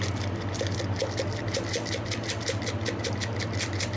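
Dried onion flakes rattling in a plastic jar as it is shaken over a bowl: a rapid, even run of light clicks, about five a second.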